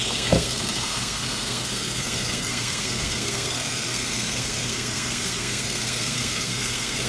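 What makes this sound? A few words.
water faucet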